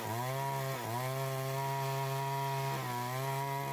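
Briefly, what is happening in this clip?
Stihl MS 382 two-stroke chainsaw running at high revs as its chain cuts through a log.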